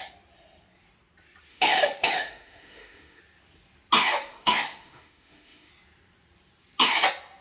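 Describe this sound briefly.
A sick person coughing: one sharp cough.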